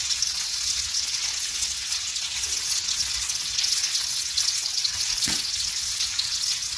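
Pork butt steaks sizzling on a hot Blackstone flat-top griddle: a steady high hiss with fine crackling. One sharp click about five seconds in.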